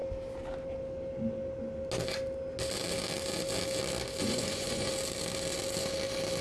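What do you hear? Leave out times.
Gasless flux-cored MIG welding with an ANDELI MIG-250ME.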